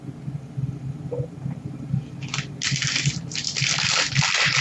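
Plastic-foil wrapper of a trading-card pack crinkling and tearing as it is opened by hand, in irregular rustling bursts that start about halfway in and grow louder.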